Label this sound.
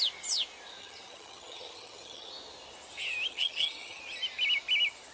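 bird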